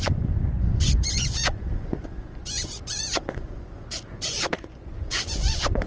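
A handler making repeated short, squeaky kissing noises, about six in a row, to urge a horse on around the pen, with a few sharp clicks among them.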